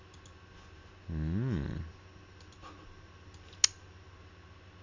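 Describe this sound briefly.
Scattered computer mouse clicks while picking a colour and drawing a rectangle.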